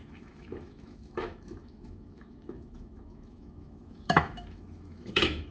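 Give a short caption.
A spoon stirring diced carrot into ground-beef picadillo in a skillet, with faint taps and scrapes.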